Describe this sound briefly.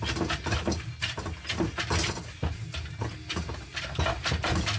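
Rapid, uneven metallic clicking and clattering of 4L60E automatic transmission gear-train parts as the input shaft is wiggled back and forth with vice grips clamped on its splines, working the drums and planetary gears into place.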